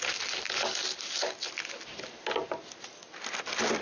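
Kitchen knife slicing through a red onion on a plastic cutting board: a run of crunchy cuts in the first second, then separate knocks of the blade and onion against the board.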